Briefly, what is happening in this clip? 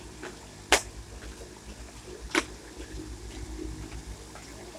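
Slippers slapping and scuffing on concrete steps as a person steps up and down.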